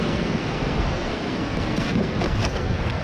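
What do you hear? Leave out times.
Wind blowing across the microphone.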